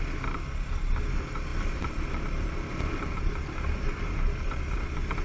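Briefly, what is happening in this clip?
Dirt bike engine running under way, heard from the rider's helmet camera with heavy, steady wind rumble over the microphone.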